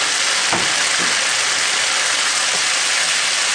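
Schezwan chicken sauce sizzling and bubbling in a frying pan over a high gas flame: a steady hiss with a few faint pops early on.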